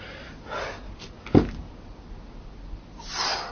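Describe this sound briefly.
A man's hard breathing while doing burpees.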